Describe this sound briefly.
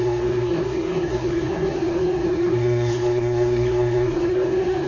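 A steady hum holding one fixed pitch, with a fainter low drone and light hiss underneath: room tone.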